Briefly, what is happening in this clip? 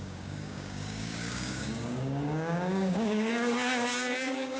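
Sport motorcycle engines revving hard as the bikes accelerate past, the engine pitch climbing steeply several times.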